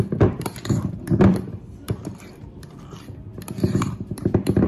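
A fork whipping mashed potato in a glass bowl, in irregular strokes with clicks of the metal against the glass.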